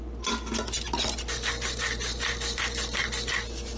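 A metal spoon against a glass jar of granulated sugar: a sharp clink about half a second in, then a run of quick scraping strokes, about five a second, that stops shortly before the end.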